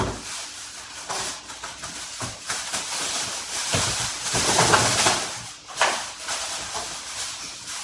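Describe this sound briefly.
Light kitchen handling noises: scattered knocks and clicks with stretches of rustling, as trimmed oxtail fat is thrown away from a plastic cutting board.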